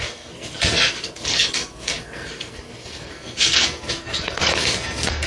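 Scuffling and scattered clicks of a dog's paws and claws on a tile floor as it grapples with a cat, with a few sharper knocks about four and a half seconds in.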